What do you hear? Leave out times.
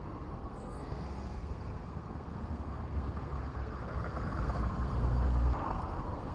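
City street traffic: trams and an articulated bus passing, their motor and wheel noise swelling and fading several times as each goes by.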